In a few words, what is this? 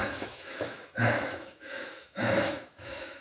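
breathing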